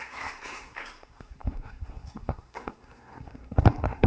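Audience applause dying away, followed by a series of irregular knocks and low thumps, the loudest just before the end.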